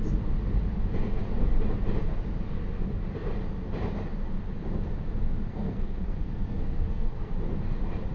Yangmei, Taoyuan County - An uncomfortable process
In the compartment, An uncomfortable process, It is very regrettable, Dialogue in the compartment